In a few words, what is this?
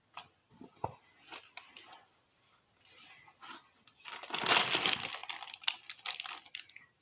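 plastic packaging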